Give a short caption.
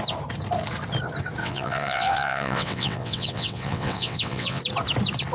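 A brood of day-old chicks (İspenç, Brahma, bantam Cochin and Sultan) peeping constantly in quick, high, overlapping chirps.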